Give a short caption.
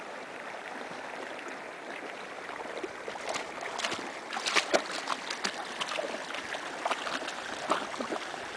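A dog wading and splashing through shallow lake water at the shore.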